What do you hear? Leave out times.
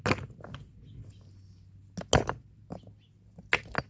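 A series of about eight sharp, irregularly spaced knocks and crunches.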